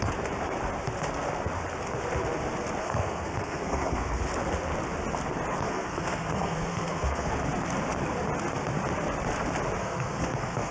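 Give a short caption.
Pool water splashing and churning as front-crawl swimmers stroke past close to the water surface: a steady rush of sloshing water with a few sharper splashes.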